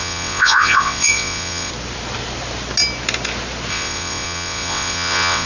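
A paintbrush swished in a glass jar of rinse water, then tapped against the glass, giving two short ringing clinks about a second and a half apart.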